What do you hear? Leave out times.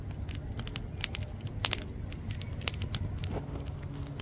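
Burning charcoal crackling and popping in a grill.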